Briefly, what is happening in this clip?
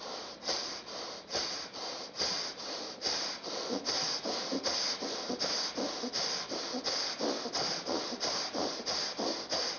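Bhastrika pranayama (bellows breath).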